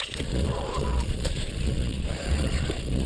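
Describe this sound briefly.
Mountain bike riding fast over a snowy trail, heard from a camera mounted on the rider or the bike: a steady, uneven low rumble of wind on the microphone and tyres rolling over snow and roots, broken by several sharp knocks and rattles from bumps.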